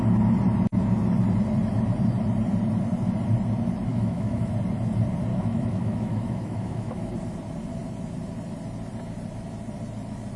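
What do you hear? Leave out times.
A car's engine and tyre noise heard from inside the cabin, a steady low rumble.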